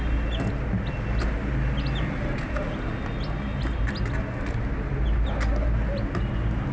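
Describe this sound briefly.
Poultry-yard sound: chickens clucking now and then with short bird calls and scattered clicks, over a steady low hum.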